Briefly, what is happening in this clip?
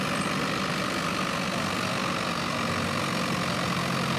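Tractor diesel engine running hard under load, pulling a weight-transfer sled with a steady drone.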